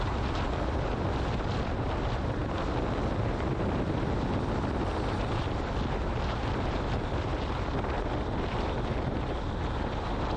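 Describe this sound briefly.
Wind buffeting the microphone of a camera on a moving road bicycle: a steady rushing with a heavy low rumble.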